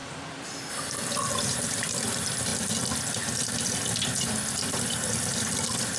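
Kitchen tap turned on about a second in, then water running steadily over a pig's heart held in the hands and splashing into a stainless steel sink, with spatters and drips. The meat is being rinsed of its blood.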